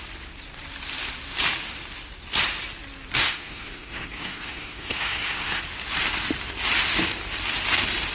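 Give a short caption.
Dense resam (iron fern) being trampled and pushed down.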